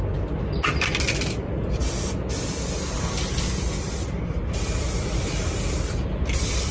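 Aerosol can of gold spray paint: a couple of sharp clicks as the can is handled, then the spray hissing in several long bursts with short breaks as the paint goes on.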